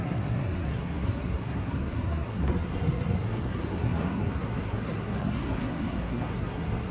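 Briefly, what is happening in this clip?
City street ambience: a steady low rumble of road traffic under a general haze of street noise.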